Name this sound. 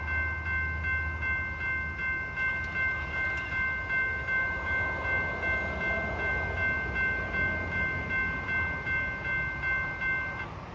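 train horn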